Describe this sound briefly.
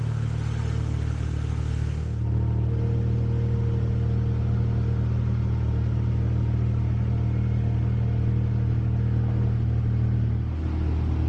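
Ventrac 4500Z compact tractor's engine running steadily at a constant speed.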